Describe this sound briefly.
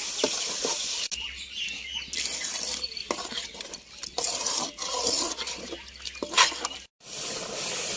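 Chicken liver masala in an aluminium kadai: water splashing in the pan with some stirring.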